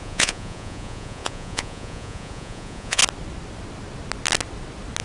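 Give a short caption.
Sharp clicks and snaps of nest sticks as young bald eagles move about on the stick nest: single clicks and quick clusters at irregular intervals.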